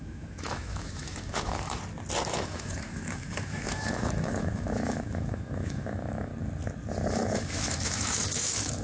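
Dry grass and plant stems rustling and crackling, with a low steady rumble underneath; the loudest rustle comes about eight seconds in.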